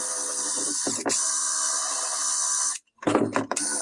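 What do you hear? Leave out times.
Workshop tool noise in short edited clips: a steady hiss that cuts off abruptly several times, with brief louder clatters around the cuts.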